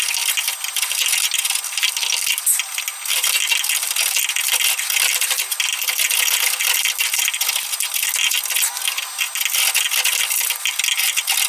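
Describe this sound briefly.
Steel chisel paring and scraping wood in a groove, a steady run of quick, dry scraping strokes.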